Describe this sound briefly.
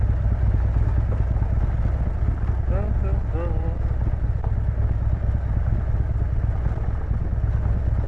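Harley-Davidson V-twin engine idling in neutral as the motorcycle coasts downhill on a gravel road, under steady wind rumble on a helmet-mounted microphone, along with tyre noise.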